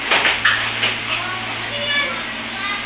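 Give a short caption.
Children's high-pitched voices in the background.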